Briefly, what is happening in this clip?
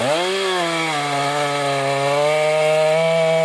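Stihl MS 462 two-stroke chainsaw running at idle.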